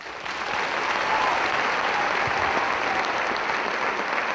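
Audience applause, swelling in over the first half second and then holding steady.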